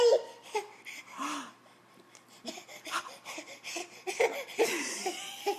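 Baby laughing, starting with a loud high squealing laugh and going on in quieter, broken bursts of giggling.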